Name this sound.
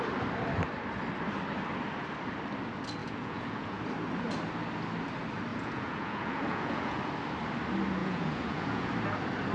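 traffic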